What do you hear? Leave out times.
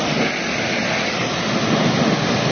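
Pressure-washer jet spraying water onto a car's body and windows, rinsing off the foam: a loud, steady hiss.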